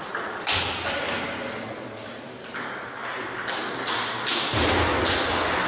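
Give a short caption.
Table tennis balls clicking on tables and bats, many irregular ticks from rallies on several tables in a sports hall.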